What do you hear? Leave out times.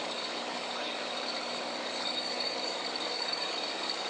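SPP QHH80 high-head pump set's engine running steadily at about 2000 rpm, a constant drone with a steady high whine on top.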